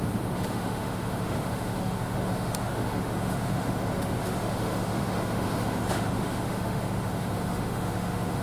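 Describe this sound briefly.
Steady low machine hum, even and unchanging, with a low rumble beneath it and a few faint ticks.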